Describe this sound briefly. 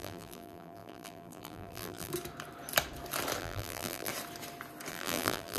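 Plastic packaging crinkling and tearing as a sealed bag is worked open by hand.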